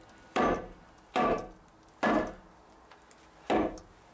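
Hammer striking a wooden 2x4 wall stud, five sharp blows about a second apart, knocking at a cut section of stud to drive it loose.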